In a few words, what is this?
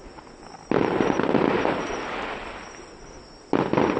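fireworks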